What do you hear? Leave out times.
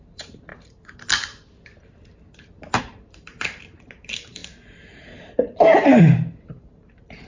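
Eating steamed blue crabs by hand: scattered short cracks and snaps of crab shell being broken apart, with chewing.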